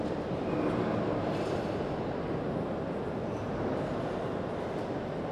Zürich, UNI, Schweiz - Lichthof, Mensa
Ich stehe im Treppenhaus, oberhalb des Lichthofes.